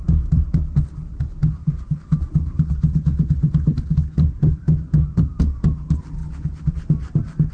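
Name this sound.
container knocking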